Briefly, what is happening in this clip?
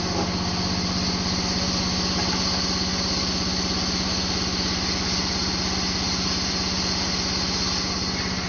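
Sawmill band saw running steadily as it rips a crooked mahogany log lengthwise: a constant machine hum under a high hiss of the blade cutting through the wood.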